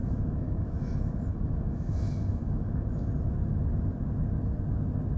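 Steady low machinery rumble with a hum, running at an even level throughout.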